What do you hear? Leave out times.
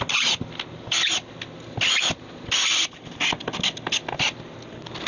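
Plasma-cut metal gear plates clinking and scraping against each other as they are handled and fitted together to test whether they mesh. The clinks come in irregular clusters.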